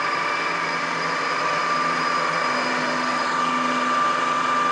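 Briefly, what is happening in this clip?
Centre lathe running up to speed.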